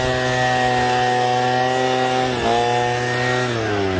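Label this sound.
lawn mower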